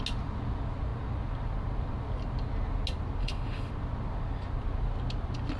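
A few light clicks and ticks of fingers handling a small die-cast metal toy car and working its opening parts, over a steady low hum.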